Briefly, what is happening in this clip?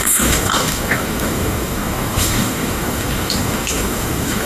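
Pomeranians chewing hand-fed treats.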